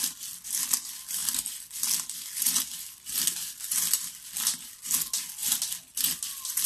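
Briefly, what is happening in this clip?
Clear slime packed with plastic beads, sequins and charms, kneaded and pressed by hands in a glass bowl. The pieces make a dense run of small clicks and crinkles, coming in repeated pulses with each press.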